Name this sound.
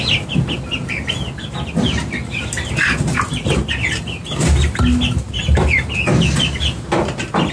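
chickens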